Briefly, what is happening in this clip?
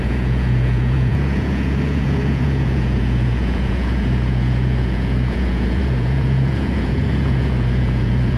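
Cabin noise inside a passenger van: engine and road rumble while moving.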